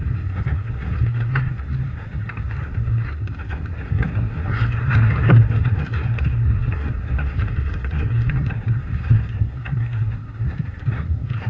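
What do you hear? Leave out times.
Rumble of a 1998 Toyota 4Runner's engine and running gear as it drives slowly over a dirt motocross track, heard through a hood-mounted camera.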